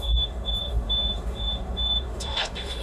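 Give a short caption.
Small excavator's engine running with a steady low hum while it pushes a broken concrete porch pad.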